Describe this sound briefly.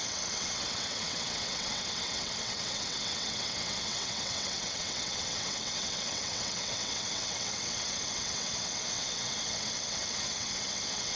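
Night chorus of singing insects, crickets and katydids among them. It is a steady, unbroken layer of high trills at several pitches, with the highest one pulsing rapidly and evenly.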